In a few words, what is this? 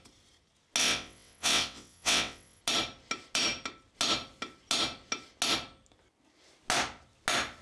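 hammer on anvil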